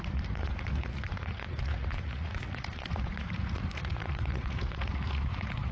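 Rain falling: many small drops ticking irregularly close to the microphone, over a steady low rumble.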